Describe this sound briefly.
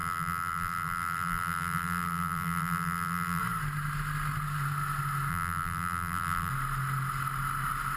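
Motorcycle engine running at road speed, heard from a camera mounted on the moving bike, over a steady rush of wind.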